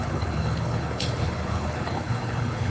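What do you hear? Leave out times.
Ford 460 cubic-inch big-block V8 idling steadily with a low, even rumble, breathing through two-chamber Flowmaster mufflers. A few faint clicks are heard over it.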